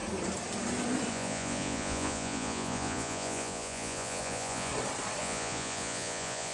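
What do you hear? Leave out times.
Lionel prewar 9U Standard Gauge electric locomotive running on tinplate track with its freight cars: a steady motor hum and gear whine over the rumble of metal wheels on the rails.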